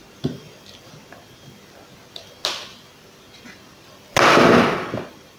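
Kitchen knife cutting through chunks of peeled raw cassava and knocking on a plastic cutting board: a few light taps, then a loud crunching chop about four seconds in and a shorter knock near the end.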